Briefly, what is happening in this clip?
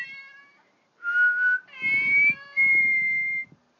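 A person whistling short notes, some rising and some held steady, ending in a warbling trill, answered by three meows from a Maine Coon cat between the whistles.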